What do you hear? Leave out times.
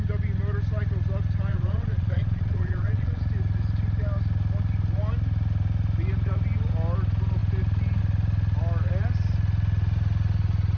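BMW R1250RS's boxer-twin engine idling steadily throughout.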